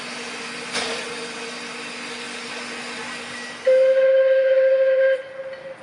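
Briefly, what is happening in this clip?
Narrow-gauge steam locomotive standing under steam.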